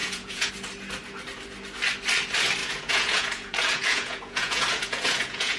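Parchment paper in a baking tray rustling and crinkling as a pastry brush spreads oil over it, with light knocks against the metal tray, in many short irregular strokes. A steady low hum runs underneath.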